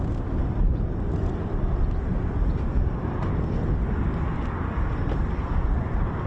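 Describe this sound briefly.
Steady low jet rumble from the RC-135W Rivet Joint's four turbofan engines as the aircraft climbs away after takeoff.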